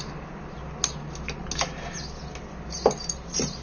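A few small, sharp metal clicks of a thin pick working inside a Dupont lighter's metal body at its stuck gasket, scattered about a second apart.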